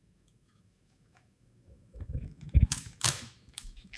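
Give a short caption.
A cleaver chopping through lobster shell onto a wooden cutting board.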